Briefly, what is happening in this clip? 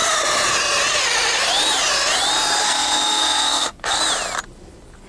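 Cordless drill with a large worn boring bit spinning down into pasture soil to pull up a soil sample.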